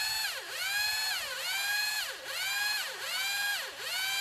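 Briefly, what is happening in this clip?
Corded electric drill boring into a wooden gate board to cut the hole for the lock.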